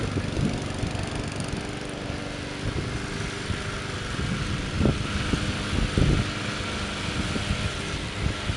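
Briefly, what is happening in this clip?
MTD 20-inch gas walk-behind lawn mower engine running steadily while the mower is driven across grass by remote control, with a few brief louder low bursts.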